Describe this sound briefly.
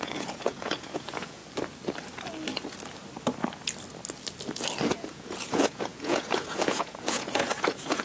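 Close-miked eating sounds of strawberry cream cake: soft chewing and wet mouth clicks, mixed with sharp irregular clicks and scrapes of a metal fork against the plastic cake tray.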